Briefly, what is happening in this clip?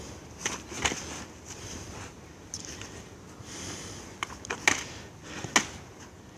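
Training swords clacking together in sparring: about half a dozen sharp, irregular knocks.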